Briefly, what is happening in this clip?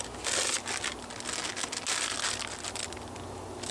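Plastic bait packaging rustling and crinkling in irregular bursts as it is rummaged for and handled in a cart.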